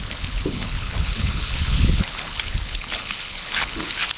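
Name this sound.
frying pan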